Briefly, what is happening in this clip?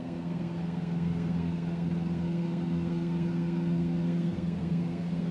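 Cabin noise of a small propeller plane: the engine and propeller drone steadily during the climb after take-off.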